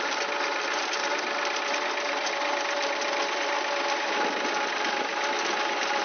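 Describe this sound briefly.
Old farm tractor's engine running steadily while driving, heard from inside the cab.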